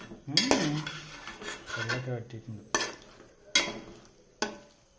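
A perforated steel skimmer ladle stirring rice in a metal pot, scraping through the grains with four sharp knocks against the pot. It falls quiet near the end.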